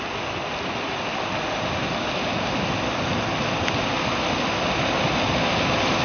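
Steady rushing and splashing of water pouring from the discharge openings in a tanker ship's hull, growing louder as the ship draws near.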